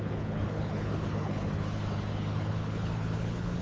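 Off-road 4x4 vehicle driving, its engine droning steadily under a dense rushing noise from tyres and wind. About three seconds in, the engine note shifts to a different pitch.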